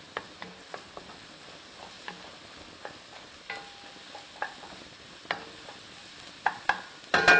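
Wooden spatula stirring scrambled egg, peppers and onions in a nonstick wok over a light sizzle, with scattered taps and scrapes of the spatula on the pan. Near the end the spatula knocks sharply against the pan a few times and the pan rings briefly.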